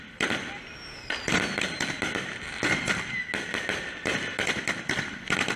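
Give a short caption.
Consumer aerial fireworks going off in rapid succession.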